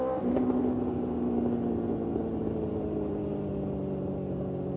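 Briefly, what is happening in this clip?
BMW S1000RR's inline-four engine and exhaust heard from the rider's position on the moving bike.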